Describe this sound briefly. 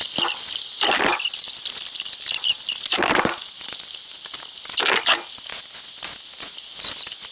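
Ratcheting torque wrench working the cylinder-head stud nuts of a small-block Ford 408, making fast runs of light metallic clicks with a few louder knocks between them. The sound comes from torquing the head down in steps.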